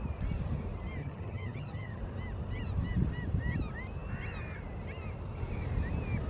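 Birds calling: a rapid series of short, arched piping notes from several birds, densest about halfway through, over a low rumble of wind on the microphone.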